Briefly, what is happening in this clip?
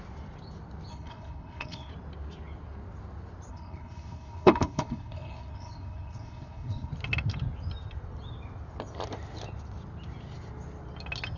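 Small metal engine parts clinking and knocking as they are handled on an open diesel cylinder head.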